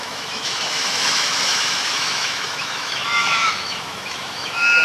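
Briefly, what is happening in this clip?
Outdoor river ambience.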